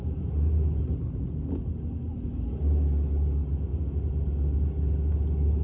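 Steady low rumble of a car's engine and tyres, heard from inside the cabin as it drives slowly.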